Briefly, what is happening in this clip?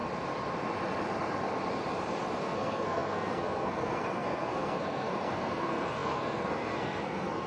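Steady engine noise of an Airbus A330-223 airliner on final approach with its gear down, from its twin Pratt & Whitney PW4000-series turbofans.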